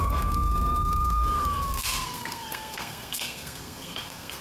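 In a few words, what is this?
gliding tone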